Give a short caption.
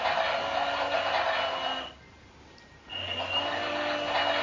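Klein toy Miele Softtronic washing machine's small electric motor turning the drum, tumbling a small load of clothes: a steady whirring whine that rises briefly in pitch as each run starts.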